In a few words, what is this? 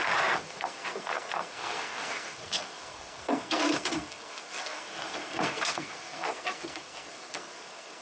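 wooden board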